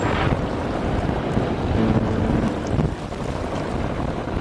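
Wind buffeting the microphone over a steady low rumble of boat engines and water, with a faint engine hum rising out of it about two seconds in.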